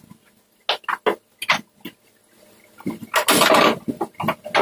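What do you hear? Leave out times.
Irregular clicks, taps and knocks of the front grille's plastic clips and fasteners being undone and the grille worked loose by hand on a 2023 Chevrolet Silverado.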